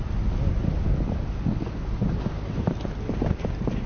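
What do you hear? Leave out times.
Wind buffeting the microphone, a steady low rumble, over the faint hoofbeats of a horse cantering on sand.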